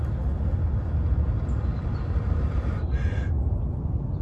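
Breath blown in steady puffs into a smouldering bundle of pine-needle tinder to coax the ember into flame. A short bird call sounds about three seconds in.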